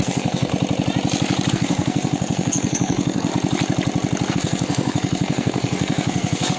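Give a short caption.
A small engine running steadily at one constant speed with a fast, even pulse.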